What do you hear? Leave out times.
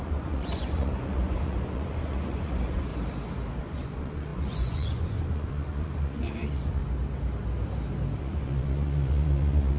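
Axial SCX24 micro RC rock crawler driving over rocks.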